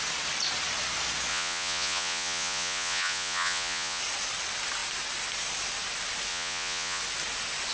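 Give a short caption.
Outdoor ambience: a steady hiss with scattered faint clicks.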